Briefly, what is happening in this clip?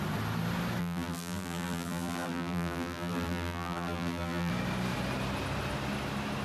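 Heavy vehicle engines running, their pitch rising and falling, over a steady noisy background.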